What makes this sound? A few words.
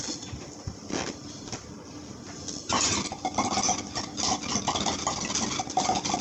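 bong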